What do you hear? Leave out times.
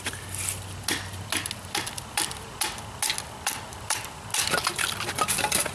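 Wood being split down into smaller pieces with a bushcraft knife: a few scattered sharp knocks.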